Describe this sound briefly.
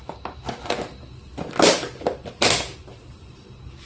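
Clear plastic food container's lid being pressed down by hand: a run of sharp plastic clicks and knocks against the wooden table.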